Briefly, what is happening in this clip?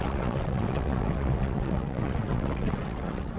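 Wind buffeting the microphone over the steady wash and hiss of ocean waves in a rough sea, with no break in the noise.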